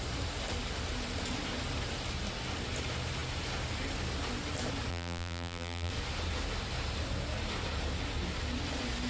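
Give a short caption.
Bread slices frying in milk in a nonstick pan, with a steady sizzle. A few sharp metal clinks.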